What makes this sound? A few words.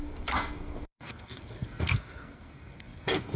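slime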